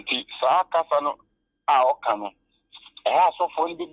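Speech only: a person talking in short phrases, the voice narrow and thin as if heard over a telephone line.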